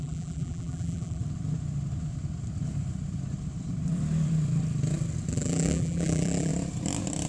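Idling engines of off-road vehicles and dirt bikes running together as a steady low rumble. About five seconds in, one engine revs up louder.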